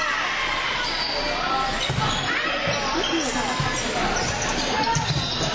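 Indoor volleyball rally in a large gym: sneakers squeaking on the court, players calling out, and a few thuds of ball contacts or footfalls, all echoing in the hall.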